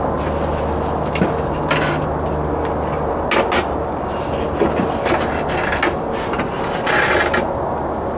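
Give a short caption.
Metal tools and car parts clanking and knocking at irregular intervals.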